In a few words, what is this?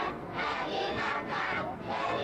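children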